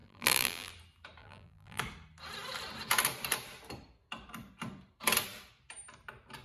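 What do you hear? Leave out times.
Irregular metallic clicks and clinks of hand tools and hardware as bolts are snugged down on a brake caliper bracket at a car's front hub.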